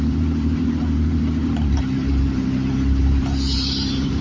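Car cabin noise while driving on a wet road: a steady low engine hum with tyre and road noise. About two seconds in, the hum steps to a different pitch. Near the end there is a brief hiss.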